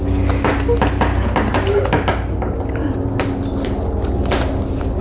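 Small folded paper ballots being unfolded and handled, giving a run of quick crinkles and sharp clicks.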